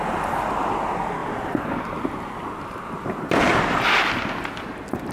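Fireworks going off: scattered pops over a steady background of more distant fireworks, with one loud, sharp bang nearly three and a half seconds in followed by a brief hiss.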